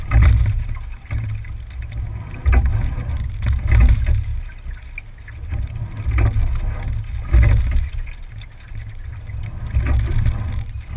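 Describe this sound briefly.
Single scull being rowed, heard from a camera mounted on its stern.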